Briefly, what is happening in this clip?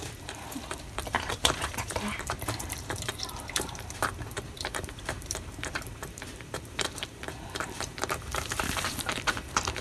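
Cooked spaghetti being lifted from its pot and dropped into a dish of creamy baked feta sauce: faint wet slaps and small utensil clicks.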